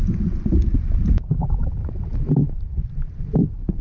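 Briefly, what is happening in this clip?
Muffled water sloshing and gurgling picked up by a camera held underwater in a waterproof housing, a low, uneven rumble broken by irregular knocks and thumps.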